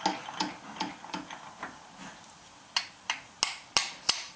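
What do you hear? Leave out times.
Light metal-on-metal taps on a hardened lathe chuck jaw clamped in a machine vise, knocking it over a little at a time to bring it level under a dial indicator. There are two runs of sharp taps.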